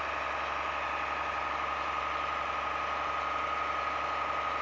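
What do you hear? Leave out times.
Mack LEU refuse truck's engine idling steadily.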